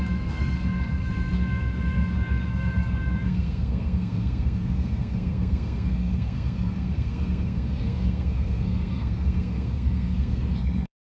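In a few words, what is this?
crossing bell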